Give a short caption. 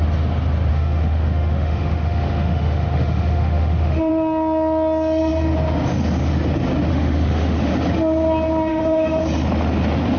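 A freight train of container wagons rolling past with steady wheel-on-rail noise that slowly fades.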